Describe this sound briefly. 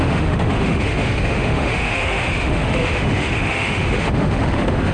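Strong gusty wind buffeting an outdoor camera microphone: a steady loud rushing and rumbling.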